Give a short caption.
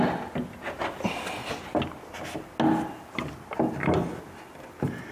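Wooden cam clamps being set on a wooden boat plank: a series of sharp wooden knocks and clacks, with softer clicks and rubbing in between.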